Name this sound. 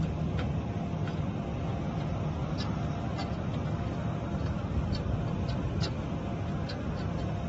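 wire handling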